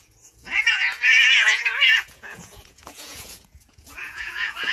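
A domestic cat yowling in a long wavering cry, then again more faintly near the end: an alarmed cat, startled by a sea crab.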